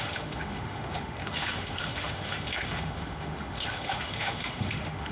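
Silicone-coated balloon whisk beating thin liquid in a stainless steel pot: faint sloshing and splashing with scattered light ticks. The broth is being whisked into a flour-and-cream roux so that it does not lump.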